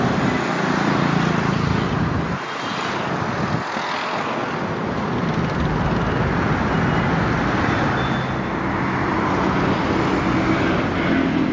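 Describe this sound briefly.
Diesel tractor engines running in a slow-moving convoy, with road traffic noise.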